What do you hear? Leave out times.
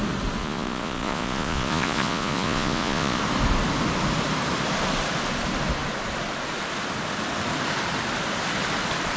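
Ocean surf washing in a steady rush that rises and eases slightly, with wind on the microphone.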